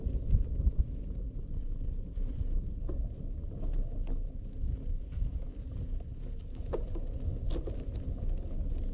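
Steady low rumble of a bicycle being ridden, with a few sharp clicks and rattles scattered through.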